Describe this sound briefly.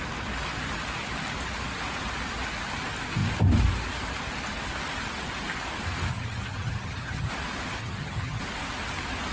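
Steady rain falling, an even hiss.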